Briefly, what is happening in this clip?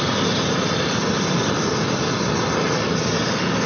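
Gas blowtorch flame burning with a steady, loud rushing hiss as it heats a steel air-gun barrel.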